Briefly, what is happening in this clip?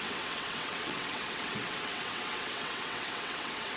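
Steady rain falling and spattering on wet surfaces.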